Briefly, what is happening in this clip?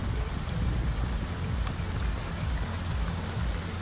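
Heavy rain pouring down on pavement and foliage, a dense steady hiss.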